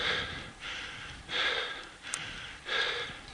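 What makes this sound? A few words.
breathing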